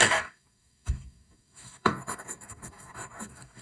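Staedtler Norica HB graphite pencil writing on paper, a run of short scratchy strokes starting about two seconds in, after a soft knock about a second in.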